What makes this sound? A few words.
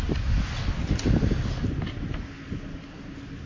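chainsaw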